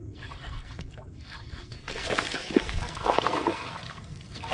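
Water splashing and sloshing against a kayak's hull, picking up about two seconds in with a busy run of splashes and one sharp knock.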